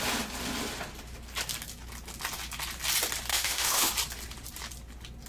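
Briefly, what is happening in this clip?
A 2018 Bowman Draft hobby box and its foil card packs being opened.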